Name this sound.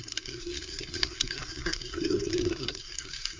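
water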